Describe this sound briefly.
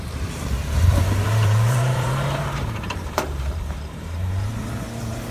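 Saturn sedan's engine revving hard and easing off several times as the car is thrashed around a grassy field.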